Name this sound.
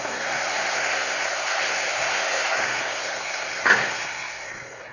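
air hiss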